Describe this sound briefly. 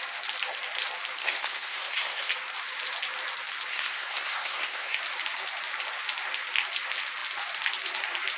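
Steady rain falling on wet ground and puddles: an even hiss with a dense patter of drops.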